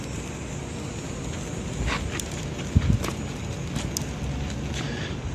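Small twig fire crackling: a handful of sharp pops and clicks scattered over a quiet steady background.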